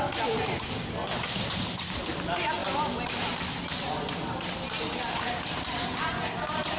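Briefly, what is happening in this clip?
Irregular sharp slaps and thuds on a hardwood gym floor: long jump ropes hitting the floor and feet landing. Children's voices chatter throughout, and everything echoes in the large gym.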